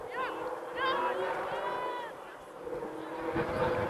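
High-pitched shouts and yells from people at the field, a run of short rising-and-falling calls with one longer, drawn-out yell about two seconds in, over a background of mixed voices.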